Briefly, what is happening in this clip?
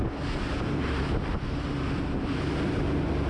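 Blue Wave 2800 Makaira center-console boat with twin 300 outboards running at speed through choppy open sea. Heavy wind buffets the microphone over the rush of spray and waves along the hull, with a steady engine hum through the first two-thirds.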